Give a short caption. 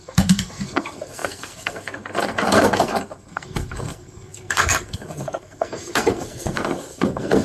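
The plastic cabinet of a Sharp GF-9494 boombox being handled and turned over by hand: dense runs of clicks, knocks and rattles, coming in bursts with quieter stretches between them.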